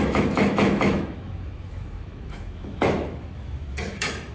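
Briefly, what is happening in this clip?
Chef's knife chopping a green bell pepper on a plastic cutting board.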